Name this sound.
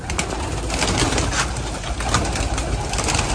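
pigeon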